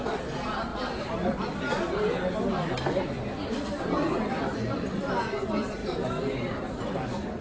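Restaurant dining-room chatter: many voices talking over one another, with a few faint clinks of tableware.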